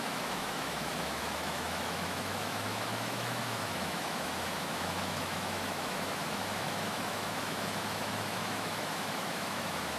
Cedar Creek Park, Parkway Boulevard, Allentown, PA, USA - Waterfall at Lake Muhlenberg
The entire lake funnels into a small waterfall flowing over a man-made wall in the water. It's a peaceful location, and the sound is calming. It's possible to stand on that wall and let the water flow over your feet as you look over the whole lake - pure beauty.